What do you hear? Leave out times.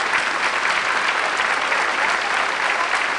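Theatre audience applauding: a long, even ovation of many hands clapping.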